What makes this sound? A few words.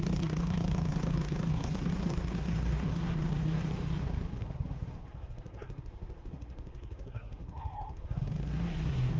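engine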